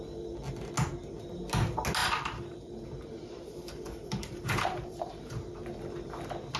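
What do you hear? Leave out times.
Ice cubes being popped out of plastic ice cube trays: sharp cracks and clacks of ice and plastic.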